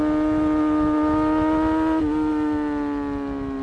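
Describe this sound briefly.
Kawasaki ZX-6R's inline-four engine running under way, its steady high-pitched note climbing slowly.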